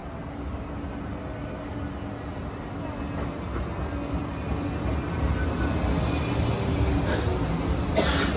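Bombardier Flexity 2 light-rail tram arriving at a platform, its running noise growing louder as it draws alongside, with a high steady squeal over it. A short hiss sounds near the end.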